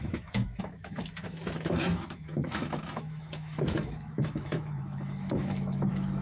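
A string of irregular knocks, bumps and clicks from someone moving and handling things with the camera in hand, over a steady low hum.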